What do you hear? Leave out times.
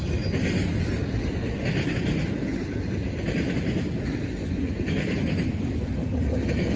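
Double-stack container well cars of a freight train rolling past.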